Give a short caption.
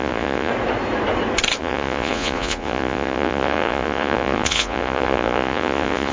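Distant diesel freight train hauled by V/Line T class locomotives, a steady rumble as it crosses the trestle. A handful of short, sharp clicks cut through it.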